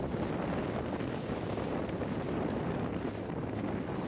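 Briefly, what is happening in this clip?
Steady rumble of a boat under way on choppy sea, with wind buffeting the microphone and water rushing past the hull.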